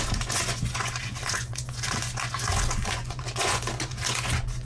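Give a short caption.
Plastic wrapping of a 2021 Topps Inception baseball card box and pack crinkling and tearing as it is opened and handled, a faint, irregular run of quick crackles.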